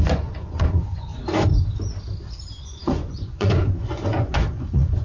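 Irregular knocks and thumps of handling and moving about in a wooden pigeon loft, with a faint high bird chirping about halfway through.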